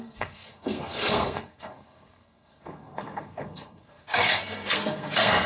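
Metal pots, pans and a lid clattering and scraping on a gas stove as they are moved about, starting about four seconds in with the loudest knock near the end. Before that, only a short rustle and a few faint clicks.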